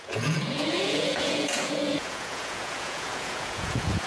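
Electric target carrier of a shooting-range lane running after its button is pressed: a motor whine that rises in pitch, holds steady with a couple of clicks, and stops about two seconds in. A single sharp crack comes near the end.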